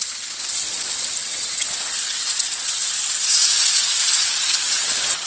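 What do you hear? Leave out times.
Steak, with potato and onion slices, sizzling and crackling on a fire-heated flat stone.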